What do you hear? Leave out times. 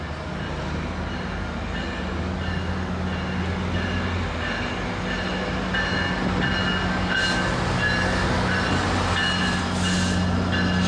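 GO Transit commuter train's diesel locomotive approaching, its engine drone growing steadily louder.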